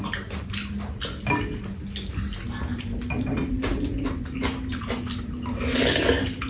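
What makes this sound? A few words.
cutlery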